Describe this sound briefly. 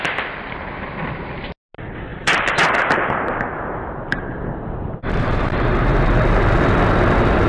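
Ground firework fountain hissing and crackling.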